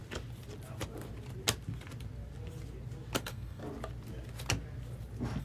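Glossy Topps Chrome trading cards being flipped and slid against each other in the hand: a string of sharp, irregular clicks and snaps of card stock. Near the end comes a duller tap as cards are set down on a stack, over a low steady hum.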